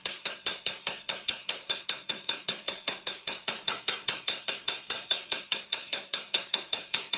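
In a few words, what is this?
hammer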